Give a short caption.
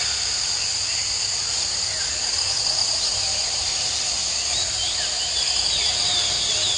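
Outdoor nature ambience fading in: many short bird chirps and calls over a steady high hiss.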